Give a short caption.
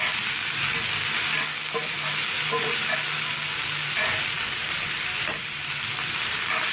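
Stir-fried cabbage, green pepper and carrot sizzling in a hot skillet, with a steady hiss, while being tossed with a wooden spoon and metal tongs.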